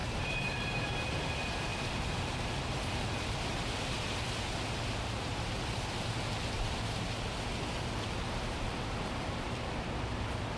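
Steady, even hiss with no distinct events; a couple of faint high tones fade out about half a second in.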